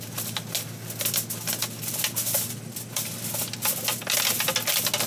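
Hands patting raw pork dry with a paper towel in a disposable aluminium foil pan: irregular crinkles and light taps of paper and thin foil, thickest about four and a half seconds in.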